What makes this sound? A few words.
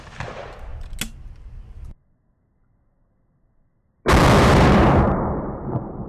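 shotgun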